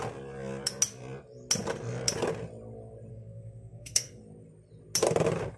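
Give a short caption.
Two Metal Fight Beyblades, Gravity Perseus and Rock Aries, spinning together in a plastic stadium.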